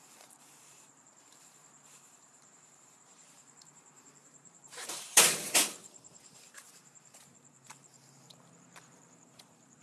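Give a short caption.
Old computer hardware being smashed.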